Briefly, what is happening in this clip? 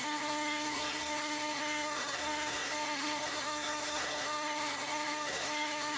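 Brushless electric motor and propeller of a Skywalker FPV plane running at a steady cruise throttle, heard through the onboard camera's microphone as a constant whine over wind hiss.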